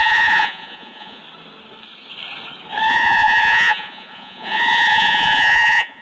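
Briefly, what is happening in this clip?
Giraffe calls.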